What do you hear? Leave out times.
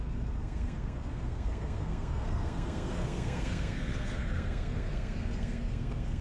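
Freight train of open wagons rolling past close by: a steady low rumble of wheels on the rails with scattered clicks and knocks.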